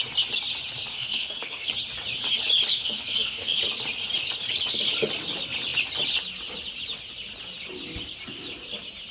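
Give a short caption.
A large flock of young chickens peeping without pause, a dense chorus of overlapping high chirps.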